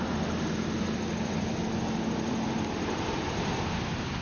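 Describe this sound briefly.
Steady rushing noise of a flood-swollen creek running high and fast, with passing road traffic.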